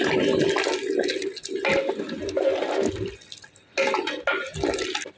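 Water running for about three and a half seconds, then a few sharp knocks scattered through the rest.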